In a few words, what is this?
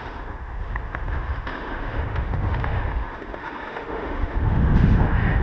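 wind noise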